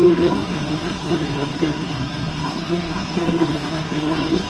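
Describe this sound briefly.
RoRo ferry's engines and machinery running with a steady hum.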